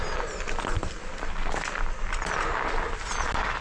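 Footsteps crunching irregularly on a gravel track, with a few faint high chirps.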